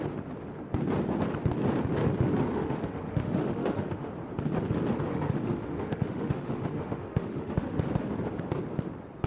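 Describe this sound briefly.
Mascletà firecrackers and salute shells exploding in a dense, continuous barrage of rapid bangs.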